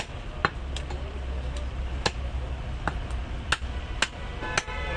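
Cleavers striking goat meat and bone on a wooden chopping block: about a dozen sharp knocks at irregular intervals.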